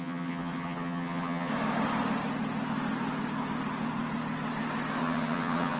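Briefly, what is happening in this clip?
Lotus Exige Sport 380's supercharged 3.5-litre V6 idling steadily.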